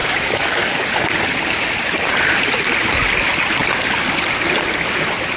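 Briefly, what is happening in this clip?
Shallow mountain stream running over stones, a steady rush of water. A few sharp ticks of footsteps on the stony path stand out over it.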